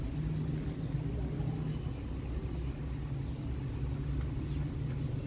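Domestic cat purring close up while being stroked: a steady low rumble that briefly changes every second or two with her breathing.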